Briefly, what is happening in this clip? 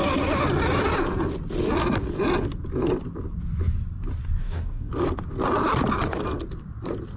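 Brushed 540 electric motor and gear drivetrain of a 1/10-scale RC rock crawler whining at crawling speed, its pitch rising and falling with the throttle.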